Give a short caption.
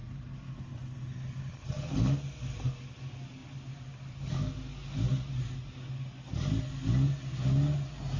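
Solid-axle-swapped Toyota Tacoma's 3RZ four-cylinder engine idling and revving in repeated bursts as the truck crawls up wet rock ledges, with knocks from the truck against the rocks.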